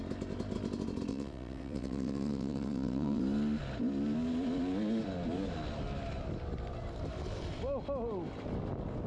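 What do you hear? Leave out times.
Yamaha YZ250X two-stroke dirt bike engine being ridden, the revs rising and falling in several pulls.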